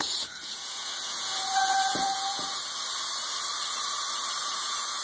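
Compressed air from a shop hose, its compressor set at 75 psi, hissing into a homemade PVC air cannon's pressure chamber. The hiss starts with a short sharp burst as the air chuck snaps onto the fill fitting, then builds over the first couple of seconds into a steady hiss as the chamber fills.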